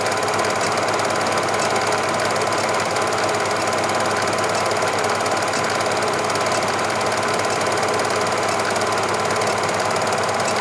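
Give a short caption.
Cine film projector running: a fast, even mechanical clatter with a steady whine, unchanged through the whole stretch.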